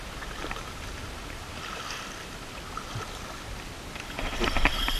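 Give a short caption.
Water splashing and lapping around a kayak as it is paddled on the sea, with a few knocks.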